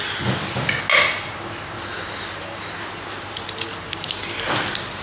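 A sharp clatter of kitchenware about a second in, after a couple of softer knocks. Then faint, scattered light crackles as hands press sushi rice onto a sheet of nori on a bamboo rolling mat.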